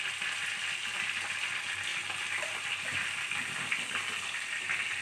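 Potatoes, onion and spice pastes sizzling in hot oil in an aluminium kadai: a steady hiss.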